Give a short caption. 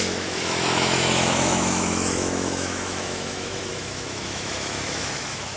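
Small youth quad bike engines running as riders circle a dirt track. The engine note shifts in pitch with throttle, and the sound swells and fades several times as the quads pass close and move away.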